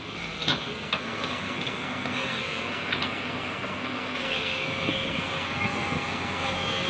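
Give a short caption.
SANY crawler excavator's diesel engine and hydraulics running steadily under load as it digs sand and loads it into a truck.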